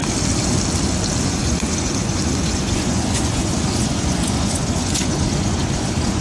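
Steady low rushing of a waterfall, with a few sharp crackles of a wood fire scattered over it; the loudest crackle comes about one and a half seconds in.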